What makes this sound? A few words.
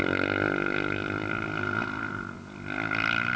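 engine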